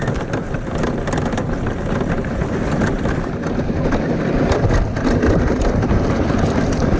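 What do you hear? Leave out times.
Gravity kart rolling downhill over a gravel track: a loud, steady rumble of its wheels on the stones, with constant rattling and clattering of the kart's frame.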